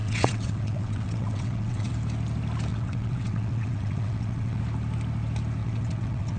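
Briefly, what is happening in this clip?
Steady low engine hum. Faint scattered clicks and scrapes are heard over it.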